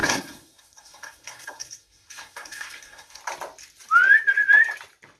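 Homing pigeons at a grain trough: a burst of low cooing at the start, then scattered quick pecking clicks. About three and a half seconds in comes one short, high, whistle-like call that rises and then holds for about a second.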